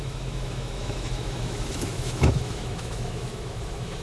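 Car driving along, heard from inside the cabin: a steady low engine and road rumble, with one short thump about two and a half seconds in.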